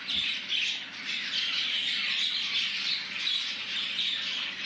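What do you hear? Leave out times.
A flock of budgerigars chattering, warbling and squawking together in a steady, dense din.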